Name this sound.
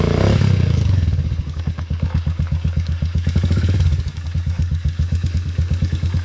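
motorcycle engine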